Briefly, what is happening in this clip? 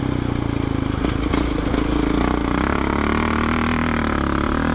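ATV engine running at a steady throttle.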